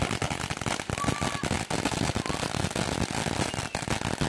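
Tie Dye ground fountain firework spraying sparks: a steady hiss with dense, rapid crackling.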